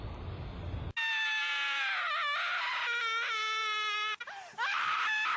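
A low rumbling drone that cuts off abruptly about a second in, replaced by a loud, long human scream with wavering pitch, then two shorter screams near the end.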